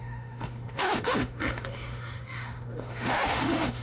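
Zipper on a fabric backpack being pulled open, in two runs: one about a second in and another a little after three seconds, opening the main compartment.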